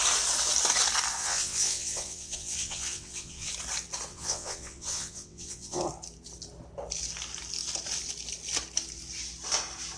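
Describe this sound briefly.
Aluminium foil crackling and crinkling as it is pulled from the roll and crumpled and folded around a cut of seasoned beef.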